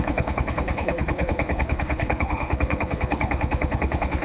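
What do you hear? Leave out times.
Fishing boat's engine running with a fast, even thudding and a steady hum.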